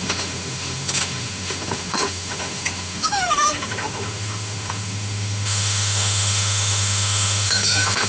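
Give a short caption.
Meat and onions frying in a pan on a gas stove.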